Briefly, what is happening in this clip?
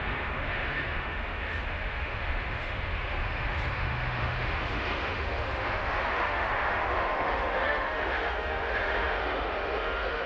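Airbus A350's Rolls-Royce Trent XWB turbofan engines running: a steady, loud rumble with several whining tones over it that drift slightly in pitch.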